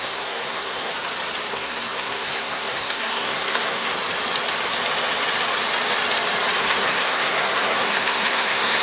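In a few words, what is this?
engine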